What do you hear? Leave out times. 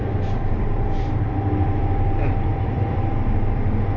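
Passenger lift running upward, heard inside its glass-walled cabin.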